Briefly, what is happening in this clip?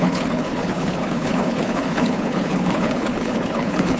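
Rain falling steadily on a car's roof and windshield, heard from inside the cabin.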